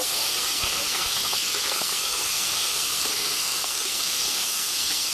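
Hot oil in a metal pot sizzling as shallots, lemongrass, lime leaves and ginger are dropped in to fry. The loud, steady hiss starts suddenly as they hit the oil.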